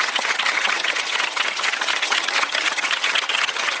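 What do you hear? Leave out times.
Studio audience applauding.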